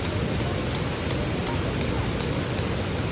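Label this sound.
ambience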